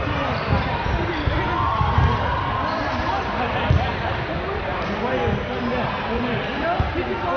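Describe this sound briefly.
Players' voices shouting and talking over one another in a large gym, with rubber dodgeballs thudding on the hardwood court at irregular moments during play.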